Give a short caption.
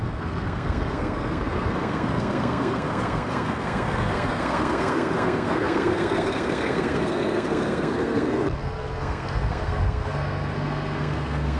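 Heavy diesel lorry engines working up a hill as the lorries pass close by in turn.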